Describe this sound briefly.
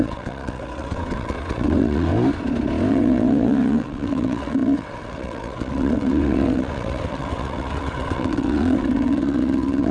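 Off-road dirt bike engine revving hard and dropping back again and again as the throttle is worked through the race trail.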